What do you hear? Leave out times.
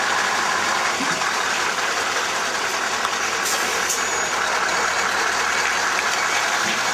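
Scania 144L 530 lorry's V8 diesel engine idling steadily.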